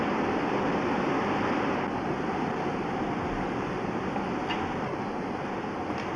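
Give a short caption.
River rapids rushing: a steady, continuous sound of churning whitewater.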